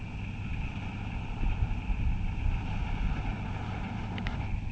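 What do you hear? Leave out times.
Bizon BS Z110 hydrostatic combine harvester running while it harvests: a steady mechanical drone with a steady high whine over it. Wind buffets the microphone.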